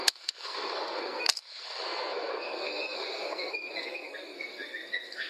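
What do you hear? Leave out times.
Rifle shots at a coyote.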